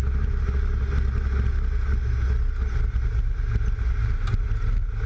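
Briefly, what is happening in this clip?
A lowered Mk3 Volkswagen Golf driving steadily, heard from a camera mounted outside low by the front wheel: a heavy low wind buffeting on the microphone, which comes from the car's roof racks, over tyre and road noise and the engine running.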